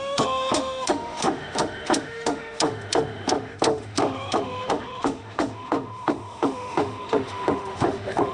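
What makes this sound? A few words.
hand drum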